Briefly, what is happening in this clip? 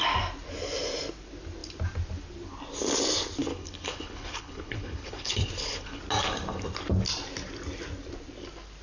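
Metal fork and spoon clinking and scraping against a ceramic bowl in many short, irregular clicks, with chewing of meatballs and noodles in between.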